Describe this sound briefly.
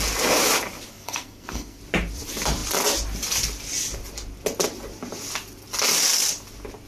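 Velcro straps on a straitjacket being ripped open and pressed shut, with fabric rustling: a string of short tearing bursts.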